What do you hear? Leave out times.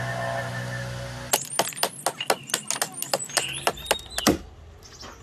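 A steady low hum.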